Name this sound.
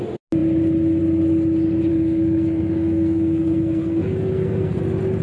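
train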